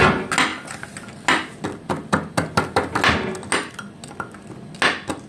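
A metal spoon clinking and knocking against a glass bowl, a string of irregular sharp clinks, as soaked sponge cake is worked in the bowl.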